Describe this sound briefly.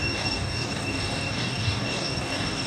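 Steady high-pitched insect drone in the forest.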